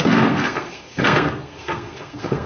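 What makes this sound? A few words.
milking claw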